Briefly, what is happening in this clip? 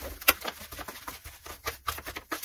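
A bristle brush scrubbing the soapy, grimy housing parts of an AL-KO KB 35/35 chainsaw in a tray: irregular bursts of wet scratching strokes with short pauses between them.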